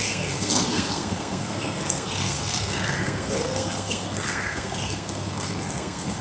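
Water poured in a thin, steady stream from a small handheld vessel, splashing onto the plants and ground below.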